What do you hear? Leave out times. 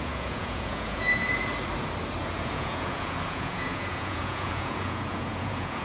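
Steady noise of a busy multi-lane road heard from above.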